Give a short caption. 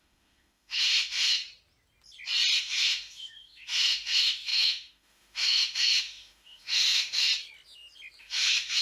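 Racket-tailed treepie calling: a long series of short, harsh calls, many coming in quick pairs or threes, with brief gaps between.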